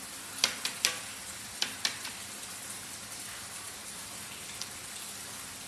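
Pencil and hands working on drawing paper laid over newspaper: a handful of sharp taps and rustles in the first two seconds, over a steady hiss.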